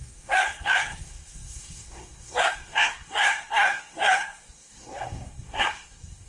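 A dog barking in short, sharp barks: two together about half a second in, then a quick run of five at about two a second, then one or two more near the end.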